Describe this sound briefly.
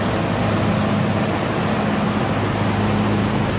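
Steady electric hum and air rush of a shop ventilation fan.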